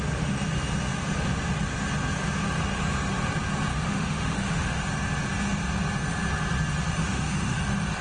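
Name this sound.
jet engine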